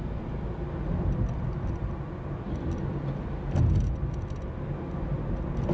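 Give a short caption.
Inside a car's cabin.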